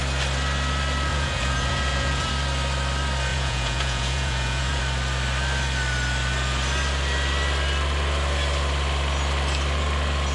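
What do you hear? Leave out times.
Kubota BX subcompact tractor's three-cylinder diesel running steadily under load while the front loader pries a stump out with a stump bucket.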